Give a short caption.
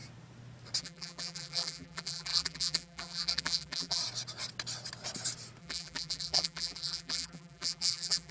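Marker pen writing on a cardboard box.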